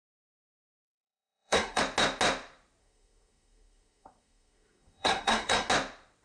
180604 Door knocks, brass knocker, foley
Various knocks with brass knocker on wooden front door of house.
door, foley, brass, knocker